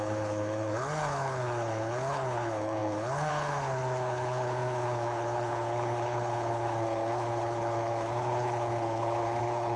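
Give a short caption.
Two-stroke chainsaw engine running at high revs.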